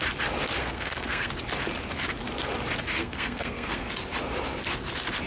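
A rag scrubbing and wiping inside a metal tool housing, with the plastic sheeting under it crinkling: a run of faint, irregular rustles and small clicks.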